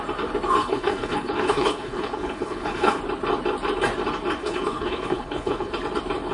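A steady mechanical running noise, a low rumble with faint irregular clicks and rattles in it.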